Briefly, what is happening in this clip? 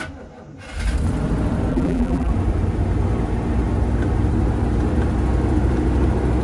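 1972 Barth motorhome's engine being started.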